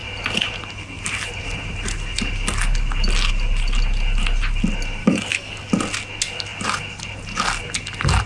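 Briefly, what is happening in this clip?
A kitten chewing and biting a piece of juicy melon: a steady run of small, wet chewing clicks and crunches.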